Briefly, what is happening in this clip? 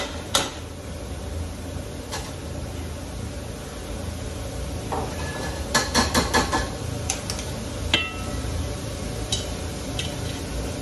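A slotted spoon stirring a simmering masala in a large metal pot, scraping and knocking against the pot in several short runs of quick taps over a steady sizzle.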